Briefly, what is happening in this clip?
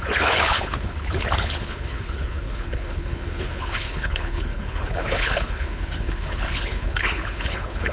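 Legs wading through knee-deep floodwater.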